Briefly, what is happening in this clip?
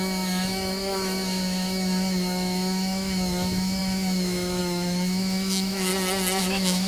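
Dual-action polisher running steadily with a steady hum, its pad working compound over a car's painted bonnet.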